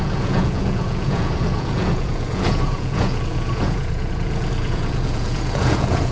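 Kubota micro excavator's diesel engine running steadily, with a few short clanks as the machine moves.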